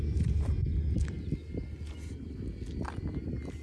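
Low rumble of wind on the microphone, with a few knocks and thumps in the first second and a half.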